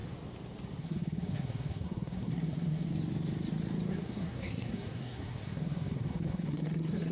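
Small motorcycle engines passing on a road close by, a steady engine drone that swells and fades and grows louder near the end as more bikes go by.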